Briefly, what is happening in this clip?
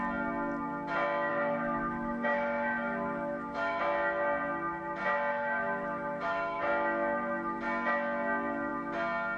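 Two church tower bells.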